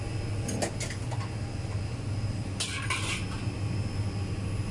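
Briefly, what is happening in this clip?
Steady low mechanical hum, with a few light clinks of metal kitchenware.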